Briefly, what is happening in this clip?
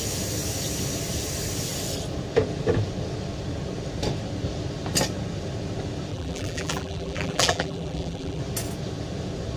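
Kitchen work: dishes and utensils clinking against a counter several times over a steady mechanical hum.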